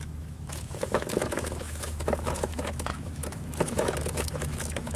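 Irregular rustling, clicking and slapping from about a second in, as live fish are worked free of a nylon cast net and dropped into a plastic tub, where they flap against the sides.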